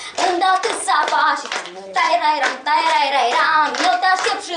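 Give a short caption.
A girl singing, with a group of children clapping along in a steady beat.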